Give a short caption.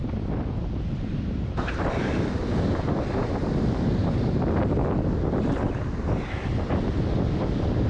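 Wind buffeting the microphone over the steady wash of surf breaking on a sandy beach.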